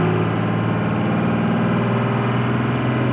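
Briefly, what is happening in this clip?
Dodge Ram's 24-valve 5.9 L Cummins inline-six turbo diesel, heard from inside the cab, pulling a roughly 12,000 lb trailer load as the truck accelerates through the gears of its manual gearbox.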